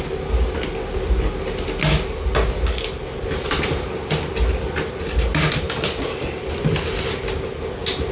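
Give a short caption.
Scissors snipping and scraping at plastic packing straps and tape on a cardboard box.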